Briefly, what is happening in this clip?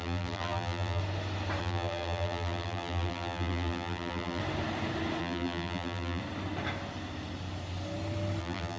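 Komatsu PC200 hydraulic excavator's diesel engine running steadily while it digs, with a steady whine over the low engine hum. A few short knocks and clatters come from rock in the bucket.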